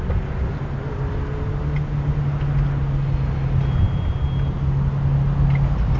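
Road traffic passing on a nearby street, with a steady low engine hum under a rumbling noise.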